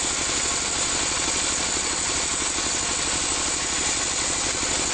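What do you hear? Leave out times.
Engine of a portable bandsaw mill running steadily.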